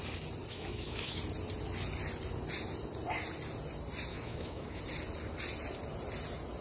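Crickets chirping in a continuous, steady high trill, over a low, steady rumble.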